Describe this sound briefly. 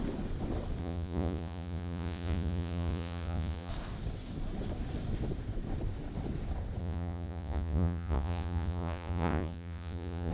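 Wind buffeting an action camera's microphone during a fast downhill run on a groomed ski slope, a loud steady rush with short surges. Underneath is the hiss and scrape of the rider sliding over packed snow.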